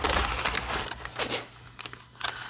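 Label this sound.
plastic bag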